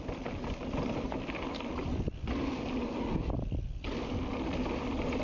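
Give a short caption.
Mountain bike riding fast down a downhill trail: a steady, rough rattle of tyres and bike over the dirt and rocks, broken by a few brief dips.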